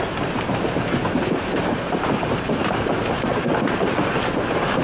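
A mule team's hooves clopping and a wagon's wheels rattling, many irregular knocks that grow busier and louder in the second half.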